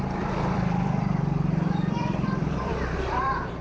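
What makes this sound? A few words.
motorcycle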